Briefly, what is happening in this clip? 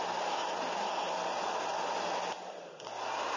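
Handheld hair dryer running steadily, a continuous rush of blowing air.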